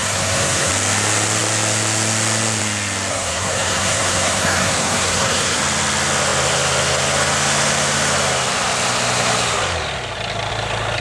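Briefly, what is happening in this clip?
Light aircraft's Rotax flat-four engine and propeller at low power.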